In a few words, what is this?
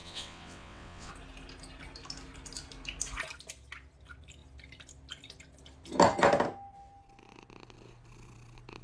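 cat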